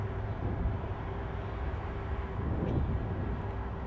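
Steady outdoor background noise: a low rumble with a faint steady hum, and no distinct events.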